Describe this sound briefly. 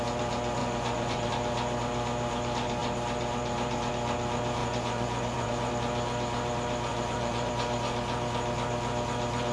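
A steady mechanical drone: a constant hum of several held tones over an even hiss, with no change in level or pitch.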